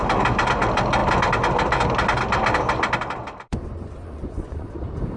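A loud, even rattle of sharp strokes, about eight a second, cuts off suddenly about three and a half seconds in; after it comes the low, steady rumble of a car driving, heard from inside the car.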